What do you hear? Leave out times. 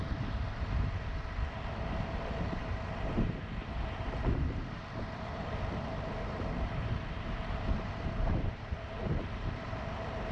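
Rollback tow truck's diesel engine idling steadily, with a constant whine over the low rumble.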